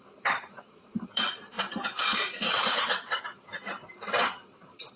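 Kitchenware being handled: a string of clinks, knocks and clatters of dishes and utensils, busiest about two to three seconds in.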